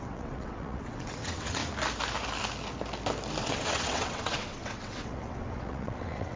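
Clear plastic shrink-wrap being torn open and pulled off a cardboard tablet box: dense crinkling and crackling from about a second in until about five seconds in, over a steady low background hum.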